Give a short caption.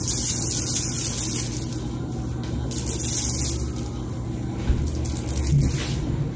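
Seasoning shaken from plastic spice shakers onto raw chicken on foil: a light hiss of sprinkled granules in bursts.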